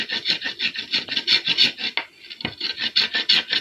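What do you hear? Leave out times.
A coconut scraped against the curved blade of a boti, rasping off the leftover husk fibres in rapid strokes.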